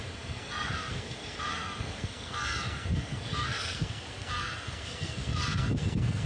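A crow cawing over and over, about once a second, eight times or so. Low thumps grow louder over the last two seconds.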